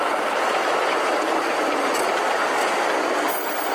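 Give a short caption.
Sugar cane train rolling along its narrow-gauge track: a steady rattle of wheels and wagons, with a few brief high-pitched squeals.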